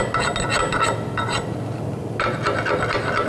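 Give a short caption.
Wire brush scrubbing a freshly welded steel lap joint to clear slag and spatter off a flux-cored weld.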